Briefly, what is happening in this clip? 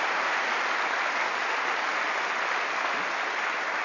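A large audience applauding, a steady sustained clapping.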